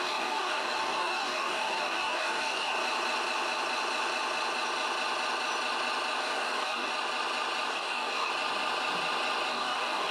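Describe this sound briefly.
Radio-controlled model Liebherr mobile crane's drive motors whining steadily as the crane slews and raises its boom.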